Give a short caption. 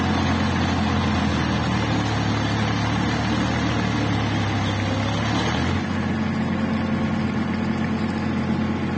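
Tractor diesel engine running steadily under load as it drives a rotary tiller through a flooded field.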